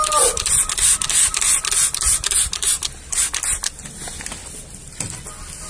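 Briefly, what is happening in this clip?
A rooster crowing.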